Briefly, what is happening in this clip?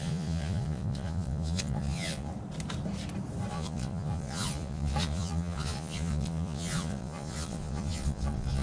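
Electrical tape being pulled off the roll and wrapped around a disconnected battery ground cable's ring terminal: a string of short rasping pulls over a steady low hum.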